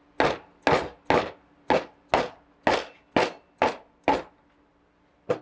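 Soft-faced mallet lightly tapping the side plate of a direct-drive ebike hub motor, nine even taps about two per second and one more after a short pause. The taps seat the side plate properly against the magnet ring before the side-plate screws get their final torque.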